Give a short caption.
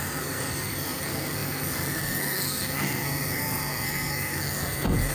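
Cordless electric dog clippers running with a steady buzz as they trim a Scottish terrier's coat.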